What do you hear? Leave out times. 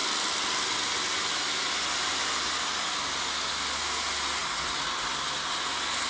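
Vorwerk VR200 robot vacuum running as it drives across a laminate floor: a steady hiss from its suction fan and brushes.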